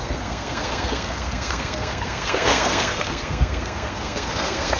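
Low rumble of wind buffeting the microphone over the steady wash of a shallow, rocky river, with a short louder rush of water noise a little past the middle.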